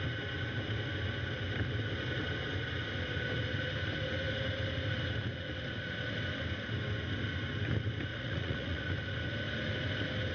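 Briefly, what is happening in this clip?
Car driving along snow- and slush-covered roads: a steady low rumble of engine and tyres, with a faint constant whine.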